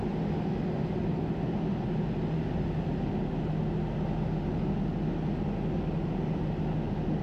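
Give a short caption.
Piston engine and propeller of a single-engine light airplane, heard from inside the cockpit as a steady, loud drone.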